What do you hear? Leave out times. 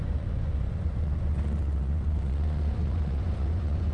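Motorcycle riding at a steady highway speed.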